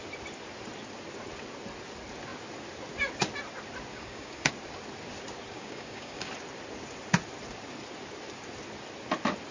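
Sharp knocks at irregular intervals, two of them in quick pairs, over a steady low hiss.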